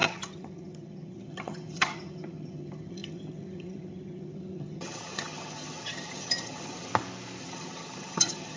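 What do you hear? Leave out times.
Home cooking at the stove.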